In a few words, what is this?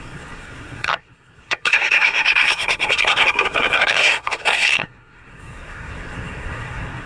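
scratching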